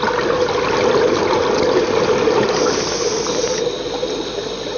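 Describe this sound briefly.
Underwater bubbling and rushing from a scuba diver's breathing, swelling and fading.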